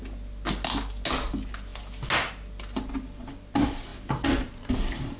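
Adhesive tape being laid and pressed down over the slotted bass-side cover of a chromatic button accordion: a string of sharp clicks and taps on the hard cover, with a short rustle of tape near the end.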